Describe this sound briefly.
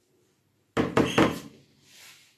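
A silicone spatula knocking against a plastic bucket of thick soap mix.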